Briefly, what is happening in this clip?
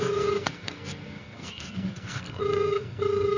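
Indian-style telephone ringback tone through a mobile phone's loudspeaker.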